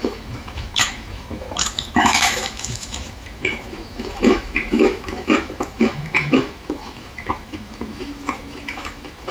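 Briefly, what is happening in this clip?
A person biting and chewing thin-crust pizza close to the microphone.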